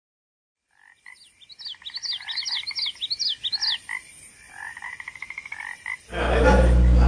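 A chorus of frogs calling: pulsed trills with quick high chirps over them, starting about a second in. About six seconds in the calls stop and a loud steady low hum takes over.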